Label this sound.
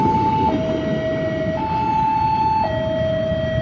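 level crossing alarm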